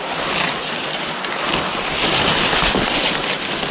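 Footsteps and the rustle of leafy weeds brushing past a person and a fishing rod, with scattered light crackles of stems.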